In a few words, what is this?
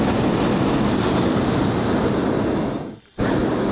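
balloon burner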